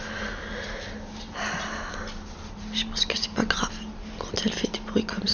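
Close-miked hands rubbing together and working face cream over the skin, with soft breathy whisper-like rustling in the first half. A run of small clicks and light taps follows from about two and a half seconds in.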